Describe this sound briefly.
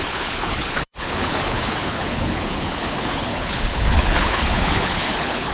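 Surf washing in over a rocky reef shore.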